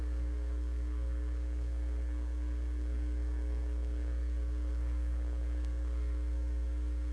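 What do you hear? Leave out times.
Steady low electrical hum with a stack of even overtones, unchanging throughout: mains hum on an otherwise silent soundtrack.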